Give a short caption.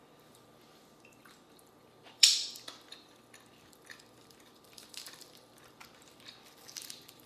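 Close-miked eating sounds of deep-fried pork leg (crispy pata): chewing and wet mouth clicks as the meat is picked apart by hand.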